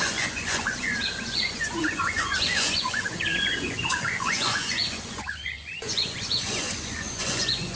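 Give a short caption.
Many small birds chirping and twittering continuously in quick, overlapping calls.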